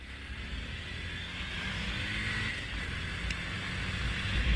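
Honda Grom's 125 cc single-cylinder four-stroke engine running under way, getting louder as the bike picks up to a peak about four and a half seconds in, then easing off. Wind rushes over the microphone.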